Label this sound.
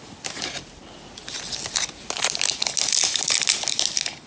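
foil wrapper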